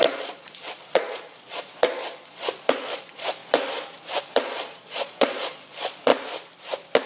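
Coarse maize grits being winnowed in a shallow tray: a sharp knock a little more than once a second as the grits are tossed and caught, each followed by a brief rattle of grains, with fainter taps in between. The winnowing separates the bran from the grits.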